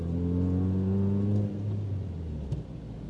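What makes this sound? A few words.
car engine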